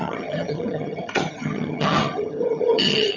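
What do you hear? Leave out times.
Sliced mushrooms sizzling in a frying pan, stirred with a wooden spatula that clicks and scrapes against the pan.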